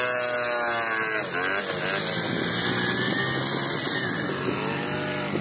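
Peugeot Speedfight scooter's small engine revving hard as it pulls away, the pitch climbing for about two seconds, dropping briefly, then rising and falling again. It grows quieter near the end as the scooter rides off.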